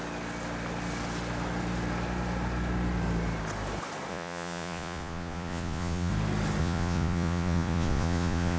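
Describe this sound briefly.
A motorboat engine running steadily with a low drone whose note shifts a few times, under wind buffeting the microphone and the wash of waves.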